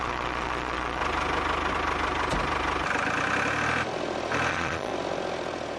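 Tractor engine running with an even, knocking chug, its note shifting a little about halfway through as the tractor moves off.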